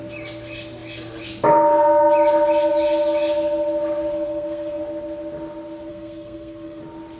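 A large Buddhist bowl bell struck once, about one and a half seconds in, then ringing on in a long slow fade with a slow wavering pulse. The ring of an earlier strike is still dying away before it, and faint bird chirps come from the background.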